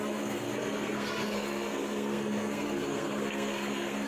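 A small motor running with a steady, even hum at a fixed low pitch.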